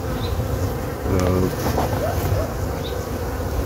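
Honeybees from an open, calmly wintering colony humming faintly and steadily, swelling briefly about one and a half seconds in.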